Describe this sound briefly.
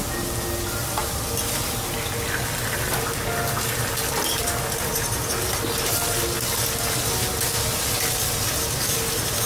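Diced wagyu beef and eggs sizzling steadily on a steel teppanyaki griddle. The chef's spatula and knife click and scrape against the hot plate many times.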